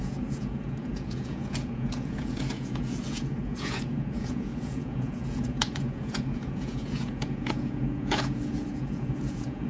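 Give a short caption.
Pokémon trading cards being flipped through by hand, each card slid from the back of the stack to the front: irregular clicks and scrapes of card stock over a steady low hum.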